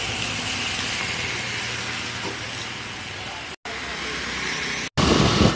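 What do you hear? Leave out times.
Steady outdoor background noise of a busy town street, with vehicle noise and a low hum, growing louder.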